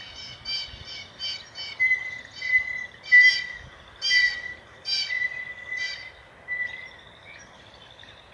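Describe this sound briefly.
Several small birds chirping.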